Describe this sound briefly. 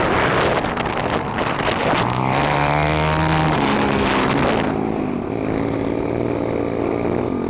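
A modified pit bike's small single-cylinder four-stroke engine with an FMF exhaust is ridden hard, its pitch rising and dropping back over and over as the rider works the throttle and gears through the turns.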